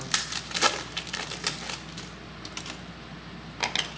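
Trading-card pack wrapper being torn open and crinkled by hand, in quick crackly bursts over the first two seconds, then quieter rustling with a couple of sharp crinkles near the end.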